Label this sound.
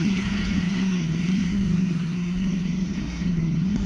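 motorcycle engine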